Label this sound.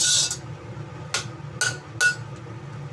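wok stirring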